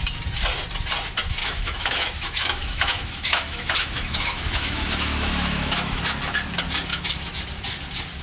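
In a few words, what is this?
frying oil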